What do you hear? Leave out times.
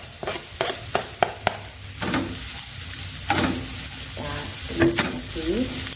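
Sausage and shredded carrot sizzling in a non-stick frying pan while a spatula stir-fries them, with frequent sharp clicks and scrapes of the spatula against the pan.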